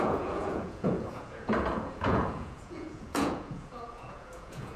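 Pool balls knocking: the cue tip strikes the cue ball, then a string of sharp clacks over about four seconds as the balls hit each other and the cushions. The sharpest knock comes about three and a half seconds in.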